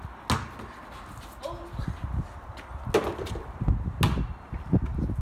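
A basketball bouncing on paving slabs and hitting the wall-mounted hoop as a basket is scored: a few sharp knocks and low thuds, the loudest just after four seconds in.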